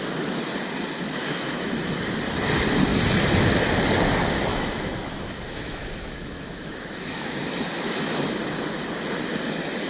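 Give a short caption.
Large waves breaking on a beach, the surf noise swelling and easing in three or four slow surges, with wind on the microphone.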